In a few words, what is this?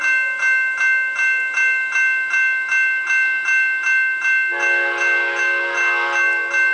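train horn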